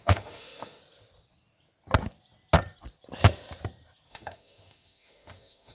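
Irregular knocks and clunks of tools and engine parts being handled and set down, with about four sharp ones, the loudest about three and a half seconds in.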